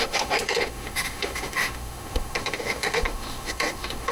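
Irregular clicks, taps and rustling as hands feed electrical wires through an opening in a car's plastic center console trim.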